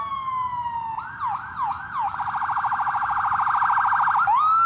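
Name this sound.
siren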